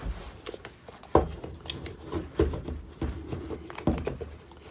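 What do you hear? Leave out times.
Handling noise: rustling with a scatter of small clicks and knocks.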